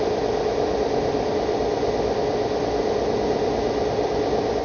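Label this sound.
belt sander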